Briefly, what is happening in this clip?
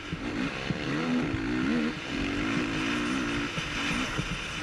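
Motocross race quad's engine revving up and down hard as it is raced around a dirt track, heard from the rider's helmet-mounted camera with wind noise.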